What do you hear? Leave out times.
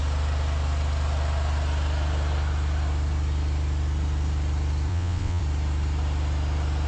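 High-pressure drain jetter's engine running steadily with a deep, even drone.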